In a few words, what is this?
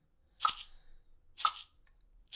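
maraca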